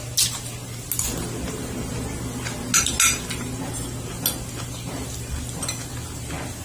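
Metal spoon and fork clinking and scraping against a plate: several sharp clinks, the loudest two close together about three seconds in, over a low steady hum.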